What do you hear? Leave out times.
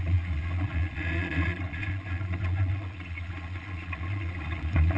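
Wind buffeting the microphone and water rushing along the hull of a sailboat under sail, a steady rushing noise.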